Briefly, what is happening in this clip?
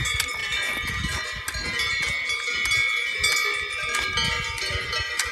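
Swiss cow bells worn by a grazing herd of brown cows, many bells clanking and ringing together in an irregular, overlapping jangle as the cows move and graze.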